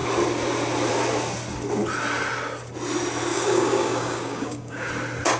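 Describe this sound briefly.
A latex balloon being blown up by mouth: about five long breaths pushed into it one after another, with short pauses for air between them and a few sharp clicks. It is being inflated to bursting point.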